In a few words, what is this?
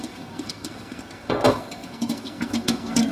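dough mixer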